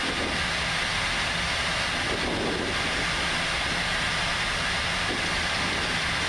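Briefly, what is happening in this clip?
Steady rushing noise on a Boeing 747-400 flight deck on final approach: airflow over the cockpit with the jet engines running underneath.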